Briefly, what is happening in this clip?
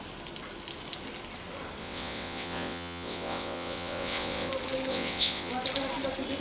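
Battered egg-and-tomato pakoras deep-frying in hot oil in a metal kadai.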